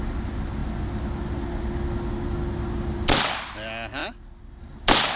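.22 rimfire pistol fired twice, about three seconds in and again about two seconds later, each shot a sharp crack with a short echo.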